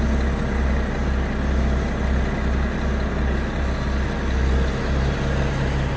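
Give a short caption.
Heavy diesel engines running steadily with a deep, even drone: a John Deere 160D LC excavator digging soil beside a dump truck.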